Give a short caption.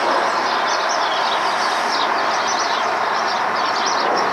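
Airbus A321-212's CFM56 jet engines rumbling as the airliner passes overhead.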